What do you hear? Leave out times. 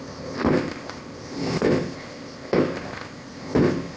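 Aerial fireworks bursting overhead.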